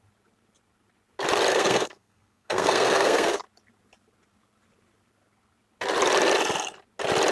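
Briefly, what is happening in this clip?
Domestic sewing machine stitching in short runs.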